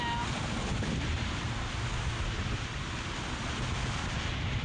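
Strong wind buffeting the microphone over the steady wash of sea water on a boat offshore.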